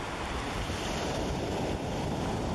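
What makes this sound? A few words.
ocean waves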